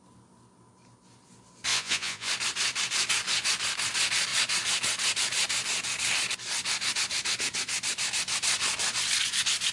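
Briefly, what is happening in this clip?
Hand sanding: the weathered wooden sickle handle rubbed in rapid back-and-forth strokes against sandpaper clamped in a bench vise.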